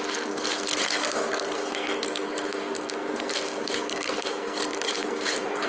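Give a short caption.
A fork stirring coarse cassava flour (farinha de puba) into rice and meat in an aluminium foil takeaway tray: irregular scraping, crinkling clicks of the utensil against the foil and the gritty flour.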